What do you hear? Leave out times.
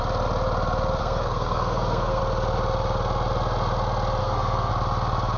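Tobata two-wheel walk-behind micro tractor's single-cylinder diesel engine running steadily under load as it tills the soil, at an even pitch and level throughout.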